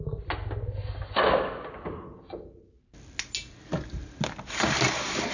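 Handheld paper crimper being handled: a low rumble from its rollers, then a sharp clack about a second in. After a cut, a few light clicks and a short rustle of handling.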